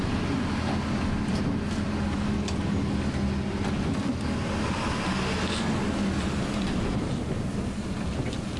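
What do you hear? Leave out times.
Mercedes-Benz O-500M coach's diesel engine running under way, heard from the driver's end of the bus along with road and body noise.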